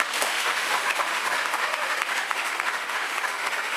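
Audience applauding, breaking out suddenly all at once and then holding steady.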